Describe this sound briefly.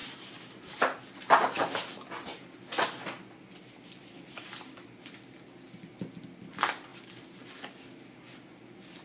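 Sheets of paper and cardstock stickers rustling and sliding as they are shuffled about by hand on a cutting mat, in irregular bursts with a few sharper flaps.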